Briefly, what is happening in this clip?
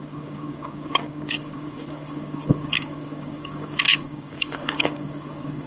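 Small plastic clicks and taps from a 1/6-scale action figure's head, face plate and swap-out hand parts being handled and pressed into place, irregular, a dozen or so, over a faint steady hum.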